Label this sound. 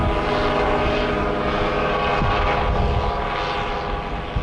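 microlight engine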